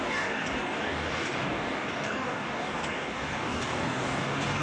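Tatra T3 tram running away along its rails through a narrow street, heard as a steady wheel-and-traffic noise, with a brief high squeal about half a second in.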